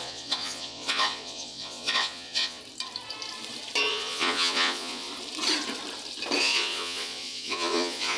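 Sliced onions sizzling in hot oil, just added to the pan, with a steady hiss. A metal ladle scrapes and knocks against the metal pot again and again as the onions are stirred, most loudly about four seconds in.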